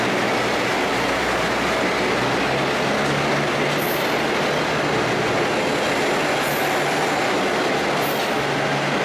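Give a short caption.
KiHa 85 series diesel multiple unit pulling out and passing close by, its Cummins diesel engines running under power over steady wheel and rail noise.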